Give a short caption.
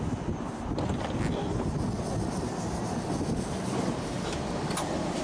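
Kansas City streetcar standing at the platform just after stopping, a steady rumble of the tram and street noise with a few short clicks as its door is opened and the rider boards.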